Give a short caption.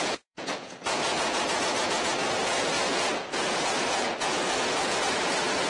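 Heavy automatic gunfire from rifles and machine guns at close range, loud enough to overdrive the recording.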